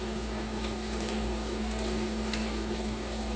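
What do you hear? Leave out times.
Oil sizzling steadily as spring rolls and pork belly fry in pans, over a steady low hum.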